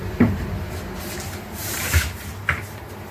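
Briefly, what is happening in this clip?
Chipboard wardrobe doors on concealed cup hinges being opened.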